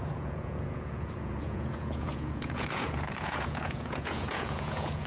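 A plastic bag of dried mealworms crinkling and rustling in a handful of short crackles from about three seconds in, over a steady low rumble.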